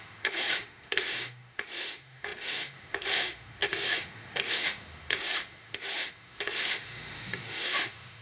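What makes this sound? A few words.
file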